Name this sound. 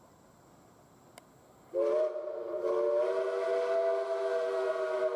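steam whistle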